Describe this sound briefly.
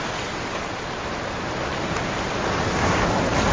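Sea surf.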